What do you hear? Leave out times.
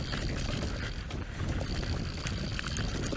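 Mountain bike descending a dirt singletrack at speed: a steady rumble of tyres on the trail with frequent short rattles and clicks from the bike, and a faint steady high whine.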